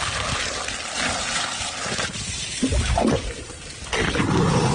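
Water splashing and trickling around an elephant's trunk as it draws up water to drink, with a sharp, loud splash about three seconds in.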